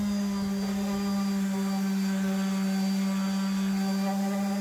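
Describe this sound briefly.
Makita random orbital sander with 80-grit paper running at a steady, constant pitch, its pad held on the metal pan of an electric skillet with a hiss of grit on the surface. It is sanding the Teflon nonstick coating off down to the stainless steel underneath.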